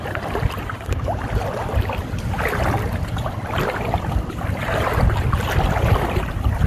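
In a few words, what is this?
wading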